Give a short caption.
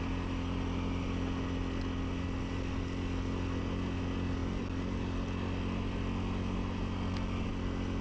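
ATV engine running at a steady, nearly constant speed while riding a trail.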